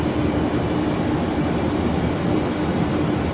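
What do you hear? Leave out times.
Steady flight-deck noise of an Airbus A330 descending on approach: a constant rush of airflow and engine noise with a faint steady hum underneath.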